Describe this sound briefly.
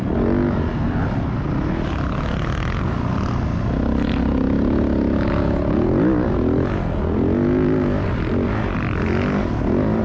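Motocross dirt bike engine being ridden, its revs repeatedly climbing and dropping, over a steady rush of noise.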